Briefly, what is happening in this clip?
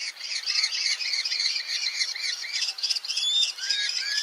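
Red-necked falcon calling.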